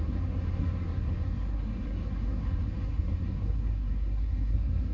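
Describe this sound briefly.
Turbocharged 6.0-litre LS V8 idling steadily at about 780 rpm, an even low rumble with no revving, heard from inside the car.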